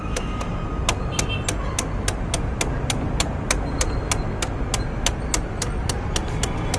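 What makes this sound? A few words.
metallic clicks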